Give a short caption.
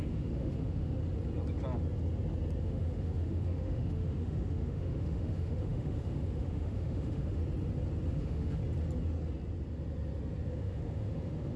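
Jet airliner's engines and runway rumble heard from inside the cabin during the takeoff roll.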